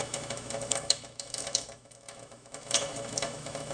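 Water dripping and trickling from a kitchen faucet onto a stainless steel sink basin, an irregular run of small ticks and taps, with a faint steady hum underneath.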